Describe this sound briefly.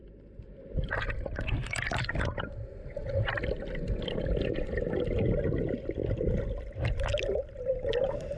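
Water sloshing and gurgling around a camera held at and just below the surface, muffled, with irregular splashes and sharp clicks and knocks throughout.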